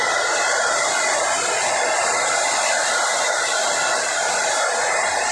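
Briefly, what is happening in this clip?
Handheld hair dryer running steadily, blowing air onto a dog's fur: an even rush of air with a faint steady whine.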